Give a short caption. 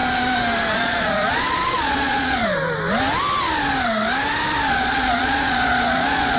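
FPV racing quadcopter's electric motors and propellers whining, heard from on board.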